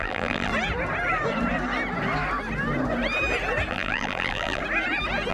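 A pack of spotted hyenas giggling, many high cries that rise and fall, overlapping without a break. This is the excited, stressed giggle hyenas give in a fight with a lion.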